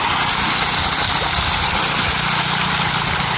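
Steady splashing and rushing of pond water as a shoal of pangasius catfish churns the surface while feeding, over a low steady hum.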